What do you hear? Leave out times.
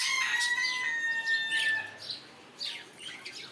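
Caged budgerigars chirping and chattering in quick, short calls.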